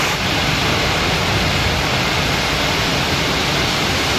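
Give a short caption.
Steady rainfall, an even hiss with no break.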